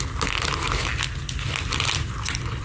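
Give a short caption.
Packing material crinkling and rustling as a hand digs through crinkle-cut paper shred and bubble wrap to lift out a satin drawstring pouch.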